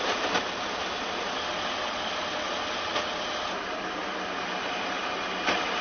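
A vehicle engine idling steadily under a wash of steady outdoor noise, with a few faint clicks.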